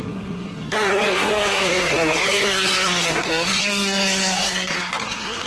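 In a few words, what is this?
race car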